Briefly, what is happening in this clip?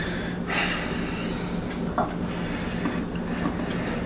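A man gnawing at a sealed tin can with his teeth: faint breaths and soft scrapes.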